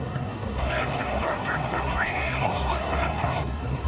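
Steady low drone of the engines of a paddlewheel tour boat passing close by. From about a second in until near the end, a thin voice comes over a loudspeaker.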